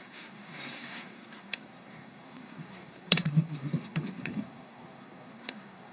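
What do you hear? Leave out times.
Scattered sharp clicks and light knocks of tent poles and fittings being handled while a tent is pitched.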